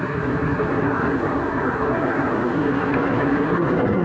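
Wind rushing over the microphone with tyre rumble on rough asphalt while riding, getting louder near the end.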